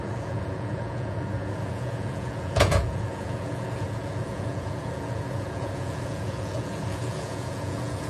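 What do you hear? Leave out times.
Steady mechanical hum under tofu frying in a pan on a gas stove.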